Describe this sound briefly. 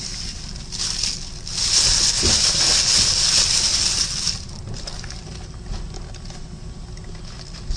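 Plastic carry-out bag rustling and crinkling as it is handled and unpacked, in two long stretches.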